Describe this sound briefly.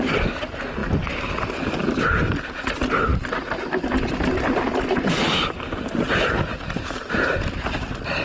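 Giant Reign Advance full-suspension mountain bike racing down a rough dirt trail: a steady rolling rumble from the tyres, broken by frequent irregular knocks and clatter as the bike takes bumps and roots.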